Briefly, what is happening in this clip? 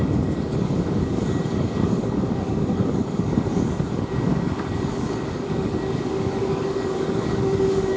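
Airbus A321's twin turbofan jet engines running at low taxi power: a steady rumble with a whining tone through it.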